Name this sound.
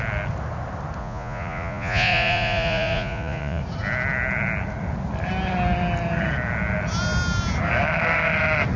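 sheep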